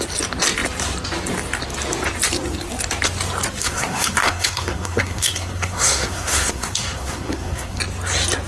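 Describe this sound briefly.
A person biting and chewing green chili peppers and snow peas, with many quick, irregular, crisp crunches.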